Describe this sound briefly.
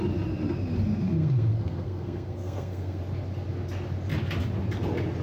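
Inside a STIB TNG tram.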